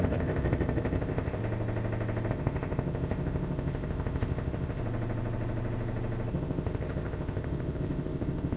Sound effects > Other mechanisms, engines, machines
washing machine centrifugation phase
A washing machine during its final centrifugation phase, recorded at various angles while staying some time in each position. Might have other noises near the end. Recorded with Zoom H2.
centrifugation, centrifuge, machine, washing